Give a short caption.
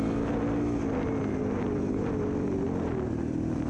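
An off-road vehicle's engine being ridden hard, its revs climbing and dropping again and again with the throttle over a steady low rumble.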